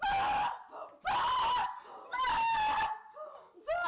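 A girl's voice screaming three times, each scream high-pitched, very loud and under a second long.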